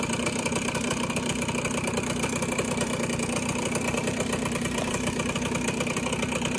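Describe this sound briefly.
Motorcycle engine running while riding in traffic: a steady engine note under a rough rushing noise.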